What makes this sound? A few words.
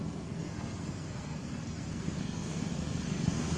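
traffic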